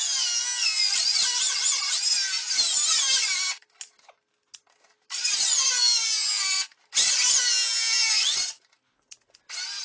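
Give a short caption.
Circular saw cutting pressure-treated timber cleats with a 45-degree bevel, its motor whining as the blade goes through the wood.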